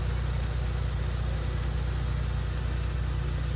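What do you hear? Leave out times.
A 2012 Holden Commodore's 3.6-litre LFX direct-injection V6 idling steadily, its three timing chains freshly replaced.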